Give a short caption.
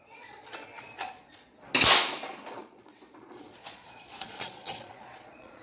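Irregular metal clinks, taps and scrapes of hand tools and parts on a small single-cylinder engine's output shaft and clutch drum and a gearbox casing.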